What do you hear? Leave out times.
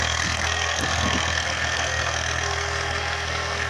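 Diesel tractor engine running steadily.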